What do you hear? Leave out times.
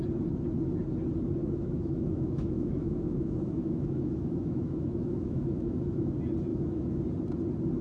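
Steady in-cabin drone of a Boeing 737-700 on approach: its CFM56-7B jet engines and the airflow over the fuselage, a constant low hum with no change.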